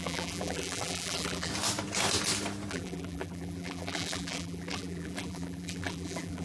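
A flexible plastic keyboard overlay rustling as it is laid over a Sharp XE-A213 cash register's flat keypad, then irregular fingertip taps on the keys as letters are typed in.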